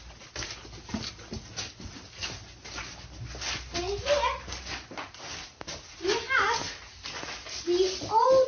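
Footsteps walking along a passage into a small stone chamber. Short vocal sounds with gliding pitch come about halfway through and again near the end.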